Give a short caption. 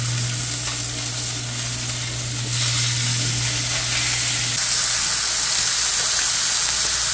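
Largemouth bass fillets sizzling in hot avocado oil in a cast iron pan as they are turned with a utensil.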